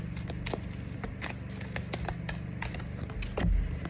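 Oracle cards being handled and shuffled by hand: a run of light, irregular clicks and snaps, with a low bump near the end.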